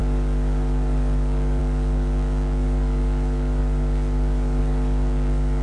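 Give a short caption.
Steady low electrical hum, a mains buzz carried in the broadcast audio, with no other sound heard.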